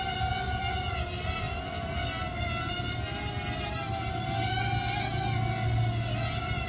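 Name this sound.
quadcopter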